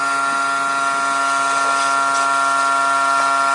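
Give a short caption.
Bandsaw cutting a curve through a thick wooden slab, with a steady scraping of the blade in the wood and scattered clicks.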